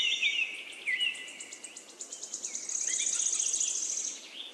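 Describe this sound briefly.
Lutino cockatiel chattering and warbling.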